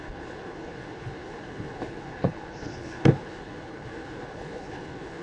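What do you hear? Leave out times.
Steady rushing of a river, with a few sharp knocks and clicks from cooking work.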